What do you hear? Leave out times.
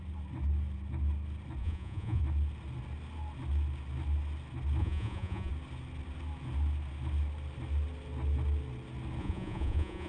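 Mazdaspeed3's turbocharged 2.3-litre four-cylinder cruising on the road, heard from a camera mounted on the outside of the car, with road and wind noise.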